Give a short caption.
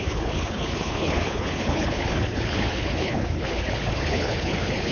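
Steady rush of sea water along the hull of a moving tour boat, mixed with wind buffeting the microphone.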